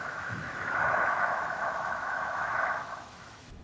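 A faint, long breath from a woman lying in bed, about four seconds of breathy airflow that swells in the middle and fades shortly before the end, heard through a video call's audio.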